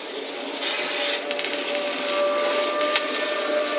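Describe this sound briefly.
Hand grinder grinding steel on a bulldozer push arm, a continuous abrasive grinding whose pitch wavers as the disc bears on the metal.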